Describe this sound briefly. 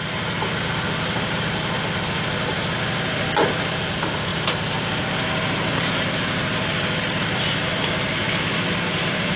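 Rohu fish pieces frying in oil in a black two-handled pan with a steady sizzle, while a metal spatula stirs them with scattered scraping clicks against the pan.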